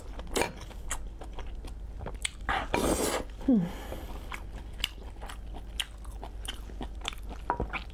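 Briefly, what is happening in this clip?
Close-up chewing and crunching of a mouthful of spicy hot pot noodles and toppings, many short wet mouth clicks.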